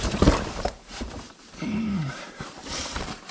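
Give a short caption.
Knocks and scrapes of a person moving over rough lava rock.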